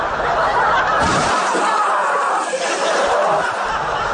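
People laughing and snickering.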